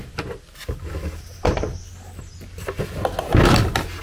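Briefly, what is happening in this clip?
Plastic knocks and clunks as the black debris container of a Milwaukee M12 Fuel wet/dry vac is handled and picked up. There are a few separate knocks.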